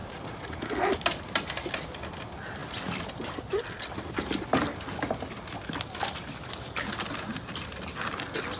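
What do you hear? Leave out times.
Alpacas feeding at a bucket and hay feeder, faint: scattered small clicks and rustles from muzzles and feed.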